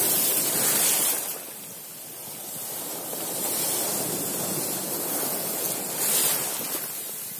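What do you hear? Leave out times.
Sea surf breaking and washing in over a pebble and boulder shore, swelling and ebbing in surges.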